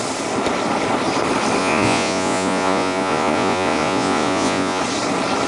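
Steady mechanical hum with a few faint clicks.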